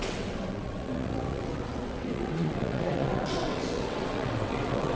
Tate Modern, London, UK - The Rothko Room, part of In The Studio, Tate Modern.
The Rothko Room is usually quiet, but on this occasion there were a number of school groups coming in and out of the room.
Recorded on a Zoom H5.
26 March 2018, 10:20